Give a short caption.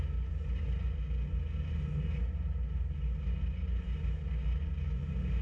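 A boat's engine running steadily under way: a constant low rumble with engine tones that hold the same pitch throughout, with no change in speed.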